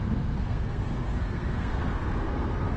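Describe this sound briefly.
Trike riding along a paved road: steady wind and road rumble.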